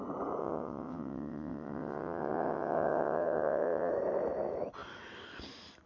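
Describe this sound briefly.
Jet engine noise from a twin-engine airliner passing overhead: a steady rushing roar.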